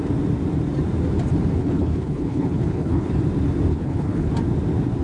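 Steady cabin rumble inside a Boeing 737-800 on approach, from its CFM56-7B engines and rushing air, heard from a window seat over the wing with the flaps extended.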